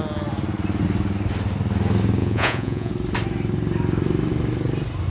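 A small engine running steadily, with two sharp clicks around the middle; part of its sound drops away about five seconds in.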